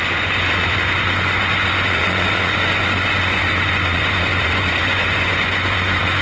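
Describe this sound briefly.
Racing kart's single-cylinder engine running at speed, heard from a camera mounted on the kart itself, mixed with wind rushing over the microphone. The sound is a loud, steady drone with no clear rises or falls.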